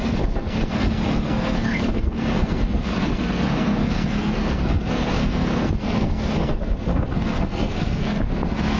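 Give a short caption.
A motorboat's engine runs steadily, with a low hum, over rushing water and wind buffeting the microphone.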